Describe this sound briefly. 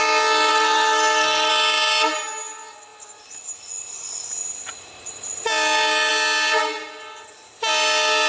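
Indian Railways WDP4D diesel locomotive's horn sounding in a series of loud blasts as the express approaches and runs through.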